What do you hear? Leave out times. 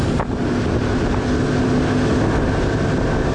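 Bass boat's outboard motor running steadily at speed, with hull and water noise and wind buffeting the microphone.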